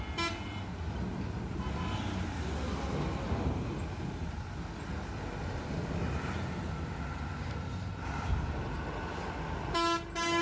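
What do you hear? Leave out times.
Heavy truck diesel engines running as loaded trucks drive off a ferry.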